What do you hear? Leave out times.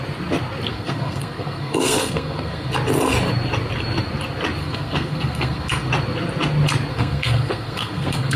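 Eating brown-rice vermicelli noodles: several bursts of slurping noodles with chewing in between, and light clicks of metal chopsticks.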